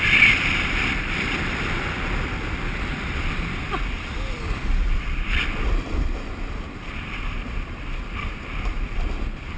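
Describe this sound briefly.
Wind buffeting an action camera's microphone during a downhill ride on packed snow, with a low rumble and a hissing scrape of edges sliding over the snow that swells and fades from turn to turn.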